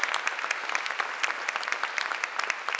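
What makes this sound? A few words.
applause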